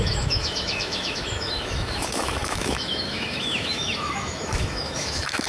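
Small birds singing and chirping in short repeated trills, with two brief splashes, one around the middle and a louder one near the end, as a hooked carp swirls at the surface.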